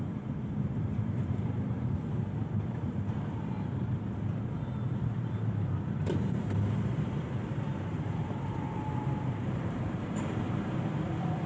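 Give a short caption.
Steady low hum of a car at idle, heard from inside the cabin while creeping forward in a toll-gate queue.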